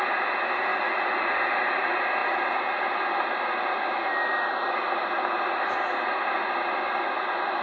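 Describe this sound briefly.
FUNcube-1 satellite's BPSK telemetry downlink on 145.935 MHz heard through a Kenwood 2 m all-mode transceiver in USB mode.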